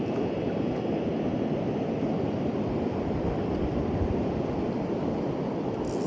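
Steady rush of flowing river water, an even noise with no distinct events.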